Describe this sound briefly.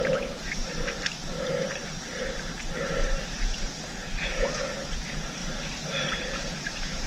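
Water gurgling and lapping against a camera housing that bobs at the surface of a lake.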